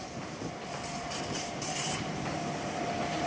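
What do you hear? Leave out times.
A train running on rails.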